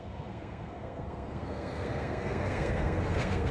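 Diesel engine of a John Deere 5603 tractor idling with a steady low rumble, mixed with wind buffeting the microphone; the noise grows louder about halfway through.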